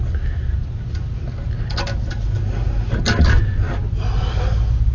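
Handling noises of a drop-in sink being pressed down into a sealant-lined countertop cutout: light taps and short rubbing scrapes, with one louder knock a little under three and a half seconds in. A low steady hum runs underneath.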